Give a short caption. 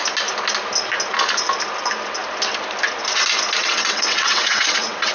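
A small dog eating dry kibble from a bowl: irregular crunching and clinking of kibble and teeth against the bowl, in bursts with a couple of short pauses.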